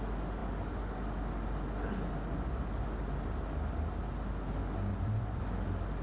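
Steady background noise: a constant low rumble with an even hiss over it, unchanging throughout.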